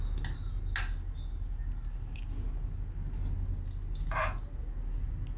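Soft, wet plops and light clicks as thick, moist khichdi is ladled onto a plate, with one louder splat shortly before the end, over a steady low hum.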